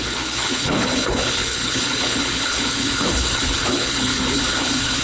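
Kitchen faucet running a thin, steady stream of water into a glass jar, a continuous hiss of water filling, with a couple of faint knocks about half a second in.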